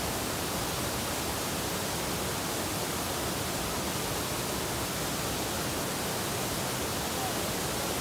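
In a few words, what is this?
stream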